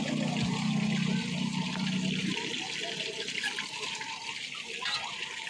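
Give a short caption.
Chicken pieces deep-frying in a wok of hot oil, sizzling steadily.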